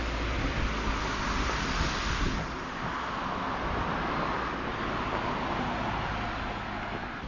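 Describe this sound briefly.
Road traffic: a vehicle passes close by.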